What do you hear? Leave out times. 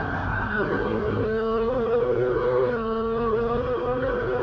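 Honda CBR600RR inline-four engine running at high revs under race riding.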